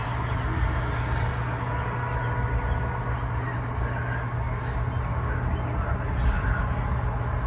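Crickets trilling in a steady high drone over a low rumble.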